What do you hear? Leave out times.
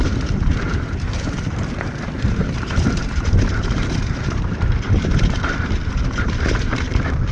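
Mountain bike riding down a trail: a steady rush of wind and tyres on dirt with scattered rattles of the bike over rough ground, and a steady high buzz throughout.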